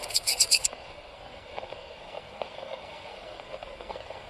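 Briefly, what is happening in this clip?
Radio static: a thin, crackling, scratchy hiss.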